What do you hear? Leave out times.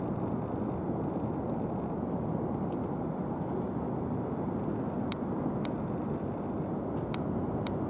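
Steady low rumble of an Airbus A319-111's CFM56 jet engines on final approach.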